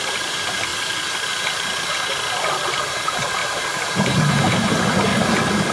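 Scuba diver exhaling through an open-circuit regulator underwater. About three and a half seconds in, the exhaust bubbles make a loud, low bubbling noise for about two seconds over a steady underwater hiss.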